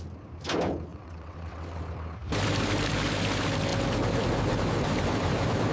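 Steady rushing hiss of water spraying over grapes on a stainless steel washing conveyor, starting suddenly about two seconds in. Before it there are quieter scattered sounds, with one short louder noise about half a second in.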